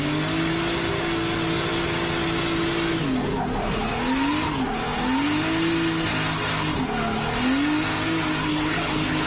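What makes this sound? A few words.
car engine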